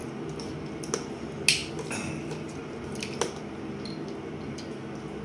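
A few sharp little plastic clicks, the loudest about one and a half seconds in, as the pieces of a small three-piece plastic toy shark are snapped together and the plastic capsule halves are handled on a high-chair tray, over a steady low hum.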